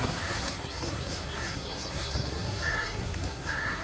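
A bird giving short, repeated calls, each a brief arched note, coming roughly a second apart and growing louder in the second half, over a steady low background rumble.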